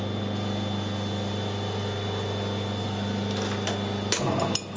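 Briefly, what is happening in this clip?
Metal lathe humming steadily.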